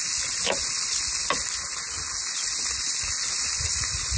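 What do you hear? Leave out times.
Lamb chops sizzling in a frying pan, a steady hiss, with scattered sharp knocks of a kitchen knife on a wooden chopping board.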